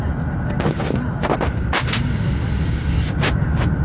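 A car driving through a flooded dirt road: a steady low rumble of the car with muddy water splashing up along its side. Several sharp slaps and knocks come in a cluster in the middle and once more later, as the water and mud strike the car's body.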